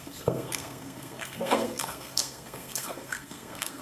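Crisp fried urad dal vadas being bitten and chewed, a run of irregular crunching crackles picked up close by lapel microphones.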